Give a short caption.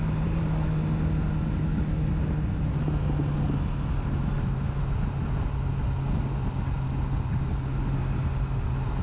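BMW S1000R's inline-four engine running at a steady cruising note at highway speed, with wind rushing over the microphone.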